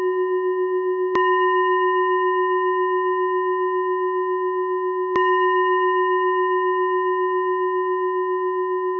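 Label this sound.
meditation bell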